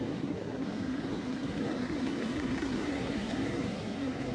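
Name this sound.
vehicle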